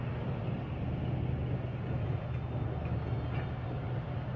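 ZCU-20 diesel-electric locomotive pulling a train away slowly, its engine running with a steady low rumble as the coaches roll past. A few faint clicks come about halfway through.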